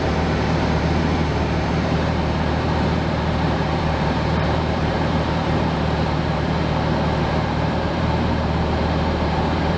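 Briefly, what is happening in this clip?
Light aircraft's piston engine and propeller droning steadily in the cabin in flight, a constant low hum with a wash of wind and engine noise over it.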